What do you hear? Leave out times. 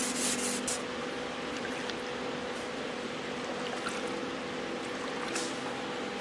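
Steel blade of a Chinese kitchen knife stroked back and forth by hand on a wet whetstone: a rhythmic rasping scrape.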